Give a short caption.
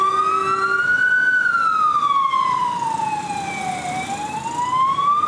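A siren wailing.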